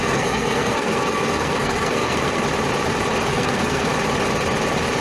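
Truck engine idling steadily, a dense even low rumble with a faint steady whine above it.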